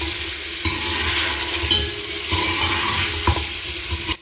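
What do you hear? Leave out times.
Mutton frying in ghee in a metal pot, sizzling as a ladle stirs and scrapes it, with sharp knocks of the ladle against the pot.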